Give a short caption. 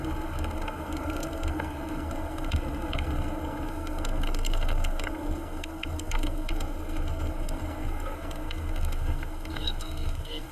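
Road noise heard from inside a moving car's cabin: a steady low rumble of engine and tyres, with many small ticks and rattles scattered throughout.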